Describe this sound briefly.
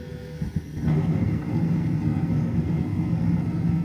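Carrier Performance 96 two-stage gas furnace starting up: the draft inducer runs with a steady hum and faint tone.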